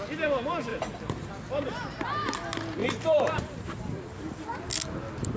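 Several voices shouting short calls across an outdoor football pitch during play, with a few short, sharp knocks in between.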